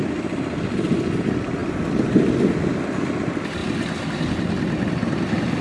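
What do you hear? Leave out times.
Kubota DC-105X rice combine harvester working through a paddy: its diesel engine and threshing machinery run steadily under load.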